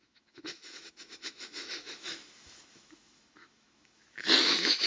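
A man breathing between sentences: faint breaths, then a loud, sharp breath in near the end, just before he speaks again.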